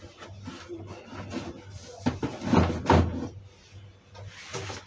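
Irregular knocks, scrapes and rustling as objects are handled and moved about by hand, loudest a little past halfway, with another knock near the end.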